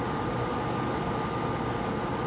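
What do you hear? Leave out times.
Steady rushing air from a workbench fan or blower, with a constant high whine over it and no change in level.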